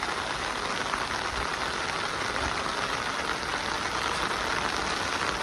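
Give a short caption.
Steady monsoon rain falling, an even hiss of drops with a few faint patters.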